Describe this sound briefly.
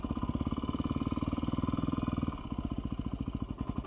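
2018 Yamaha WR250R's single-cylinder four-stroke engine running in low gear at walking pace, heard from the rider's seat.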